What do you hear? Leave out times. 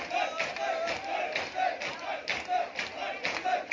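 A large crowd of men shouting together in a fast, steady chant.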